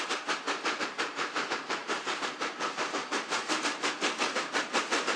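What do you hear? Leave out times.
Steam locomotive approaching on the rails, its exhaust chuffing in a fast, steady beat that grows steadily louder as it comes closer.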